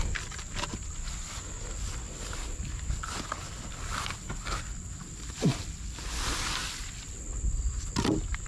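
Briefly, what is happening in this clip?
Steady high-pitched drone of insects, over scattered light knocks and rustles of wooden logs and grass being handled.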